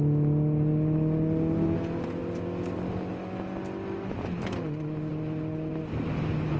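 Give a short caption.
Citroën Saxo VTS's 1.6-litre four-cylinder engine heard from inside the cabin at track speed.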